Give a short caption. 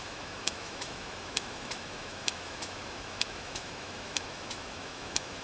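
Sperm whale echolocation clicks recorded underwater by a hydrophone during a deep foraging dive.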